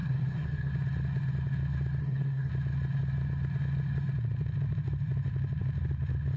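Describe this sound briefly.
Drag car's engine running steadily under light load while being driven, heard loud inside the stripped cabin as a constant low drone.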